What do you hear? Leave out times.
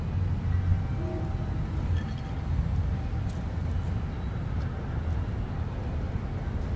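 A steady low rumble.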